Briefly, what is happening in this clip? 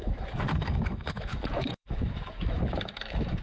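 Wind buffeting the microphone on an open boat, with irregular knocks and clatters as a fisherman handles a caught fish and a handline on the wooden deck.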